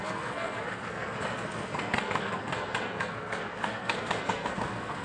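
A John Deere two-cylinder tractor engine is running. From about two seconds in, its exhaust gives sharp, evenly spaced pops at roughly four to five a second.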